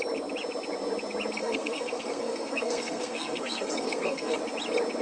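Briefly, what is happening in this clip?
Stepper motors of a hobby CNC machine chirping and whining in rapid short tones as they drive a diode laser module back and forth along engraved letter outlines, with a steady high thin tone underneath.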